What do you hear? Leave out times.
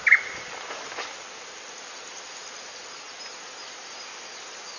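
Summer countryside ambience: insects trilling in fast, evenly pulsed high runs over a faint steady hiss.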